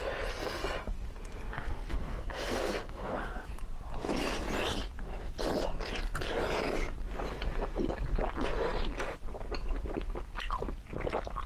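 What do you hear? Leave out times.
A person eating chewy hot pot intestines close to a lapel microphone: wet chewing and slurping with many short clicks and smacks.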